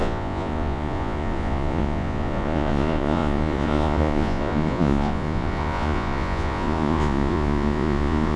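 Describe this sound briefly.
Commuter train running, heard from inside the carriage: a steady rumble of wheels on rail with running noise.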